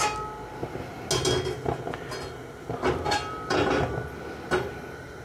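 Hammered carbon steel wok knocking and scraping against the metal wok ring and grate of a gas hob as it is tilted and turned over the flame during seasoning. There are about a dozen irregular clinks, each ringing briefly.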